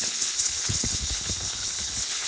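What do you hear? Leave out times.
Aerosol spray can hissing through its straw nozzle onto an electric fan's oscillator switch, flushing out water and corrosion.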